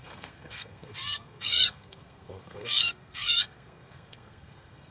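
A red-whiskered bulbul caught in a snare gives harsh, wavering distress calls as it is grabbed by hand. There are four loud screeches in two pairs, one pair about half a second in and the other about two and a half seconds in.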